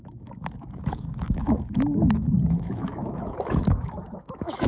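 Pool water sloshing and gurgling right at a phone's microphone as it is dunked at the surface, with many sharp splashes and knocks.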